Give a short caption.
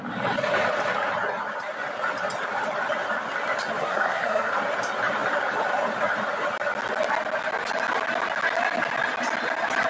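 Air-mix lottery draw machine running: a steady rush of air with many plastic lottery balls clattering against the clear acrylic chamber as they are mixed.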